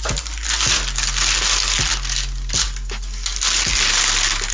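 Baking paper crinkling and rustling in irregular bursts as baked meringues are picked off the lined tray and the paper is pulled back.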